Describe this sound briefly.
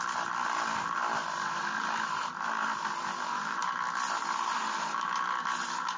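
A disc sander runs while a small wooden part is sanded against the disc.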